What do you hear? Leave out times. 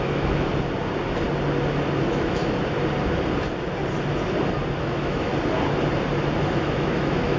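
Class 390 Pendolino electric train approaching and running in alongside the platform. Its noise builds steadily as it nears, with a whine that rises and falls.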